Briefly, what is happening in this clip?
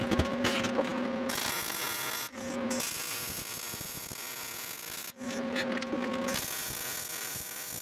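Electric arc welding a steel mounting plate onto a vehicle frame: a steady crackling sizzle in several long runs, each broken off by a short pause.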